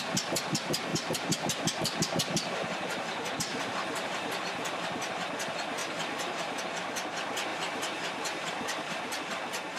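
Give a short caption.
Large old stationary engine running, its big flywheel turning.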